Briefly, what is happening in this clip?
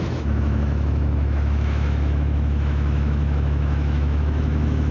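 Wind buffeting the microphone and sea waves, over the steady low hum of inflatable boats' outboard engines running. The sound changes abruptly several times.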